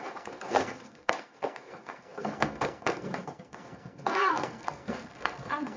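Toy packaging being torn open: cardboard ripped and plastic wrapping crinkled in irregular rustles and snaps. A brief voice comes in about four seconds in.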